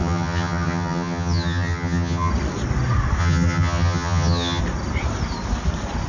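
Outdoor back-yard sound: a low rumble with soft thumps, and a bird in the background giving short falling whistled chirps three times.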